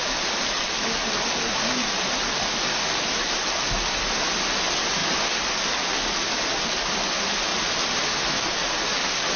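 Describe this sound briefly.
Small waterfall, many thin streams of water falling down a mossy rock face and splashing, making a steady rushing hiss.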